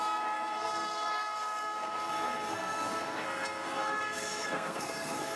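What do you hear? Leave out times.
Chepe passenger train running on the rails, its wheels rumbling and clacking steadily.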